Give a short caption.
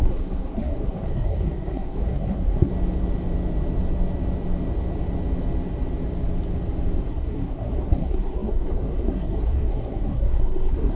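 Airbus A320 cabin noise from a window seat over the wing while taxiing: a steady low engine rumble with a steady hum.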